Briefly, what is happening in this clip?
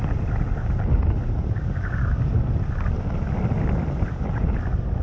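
Wind buffeting a mountain biker's camera microphone as the bike is ridden along a trail, a continuous low rumble with the bike's rattling and clattering over rough ground.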